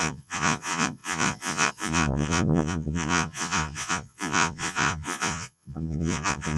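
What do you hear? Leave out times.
Hand saw cutting through a wooden plank in steady back-and-forth strokes.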